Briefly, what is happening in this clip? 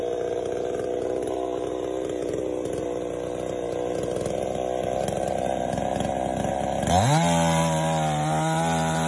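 Gasoline chainsaw cutting through a small tree trunk.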